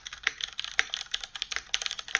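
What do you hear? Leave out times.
Continuous fast typing on a KMAC 1 tenkeyless mechanical keyboard with unlubed Cherry MX Red linear switches in a full aluminium plate and GMK keycaps: a dense, unbroken run of key clacks.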